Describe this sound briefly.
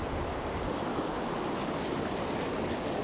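River rapids: whitewater rushing steadily over a rock ledge, churning close around the legs of someone wading into the current.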